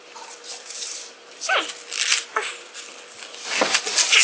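Paper gift bag and cardboard box being handled and opened, sped up: scattered short rustles and scrapes, louder near the end, with a couple of brief squeaky vocal sounds in between.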